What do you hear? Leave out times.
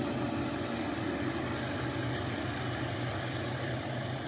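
Two U20C diesel-electric locomotives pushing as helpers at the tail of a loaded grain train, their diesel engines running under load with a steady low drone. The sound fades gradually as they move away.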